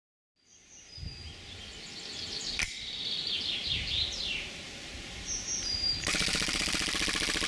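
WE G18C Gen4 gas blowback airsoft pistol firing a single shot about three seconds in, then a rapid full-auto burst lasting about a second and a half. Birds chirp in the background between the shots.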